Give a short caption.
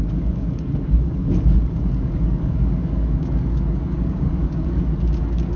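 Road and engine noise heard inside a moving car: a steady low rumble with a faint high rattle on top, broken by a few thumps.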